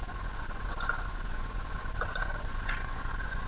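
A few scattered clicks of a computer mouse over a faint steady electrical hum.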